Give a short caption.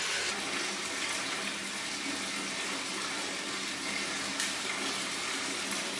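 Bathtub tap running, filling the tub with hot water in a steady rush.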